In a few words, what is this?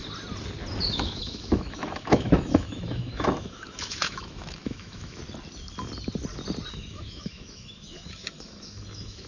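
splashing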